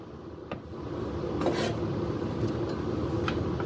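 A few light clinks and knocks of kitchen utensils against a cooking pot over a steady low background noise.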